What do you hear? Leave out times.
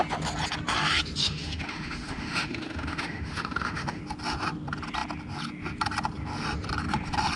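3D-printed plastic engine parts being handled and fitted together: scratchy rubbing and scraping with a few sharp clicks, as the polystyrene displacer's spring-wire rod is worked through its bushing in the cylinder.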